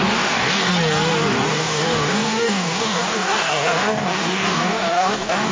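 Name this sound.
motorcycle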